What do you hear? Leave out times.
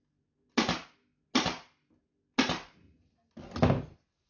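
Pneumatic upholstery staple gun firing staples through fabric into a wooden chair frame.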